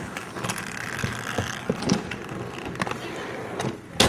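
Skate wheels rolling over concrete, with small clicks and rattles as they cross seams. Near the end a sudden loud scrape and knocks as the skater hits the ledge.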